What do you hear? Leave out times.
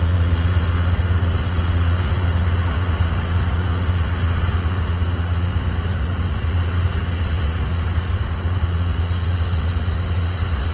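Deutz-Fahr Agrotron X720 tractor's six-cylinder diesel engine running steadily while driving a rotary tiller through the soil. It is a deep, even hum that slowly grows fainter as the tractor works away.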